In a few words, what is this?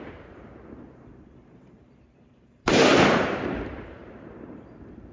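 rifle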